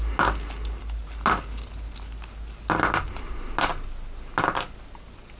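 Small metal binder clips being unclipped from mesh netting and set down: about five sharp metallic clicks and clinks, roughly a second apart.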